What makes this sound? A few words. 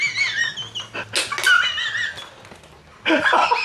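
laughter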